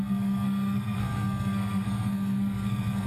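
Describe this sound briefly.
Ultralight trike engine driving its pusher propeller.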